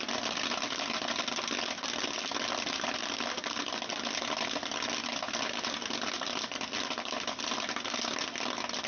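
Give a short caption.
Commercial popcorn machine running as its kettle tips out fresh popcorn: a steady, dense crackle and patter of popcorn over a constant machine hum.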